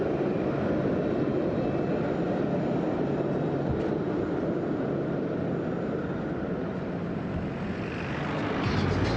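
Steady low rumble of road and traffic noise from a moving vehicle, growing louder near the end.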